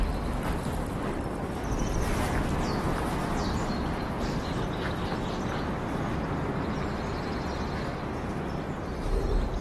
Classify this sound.
Soundscapes > Urban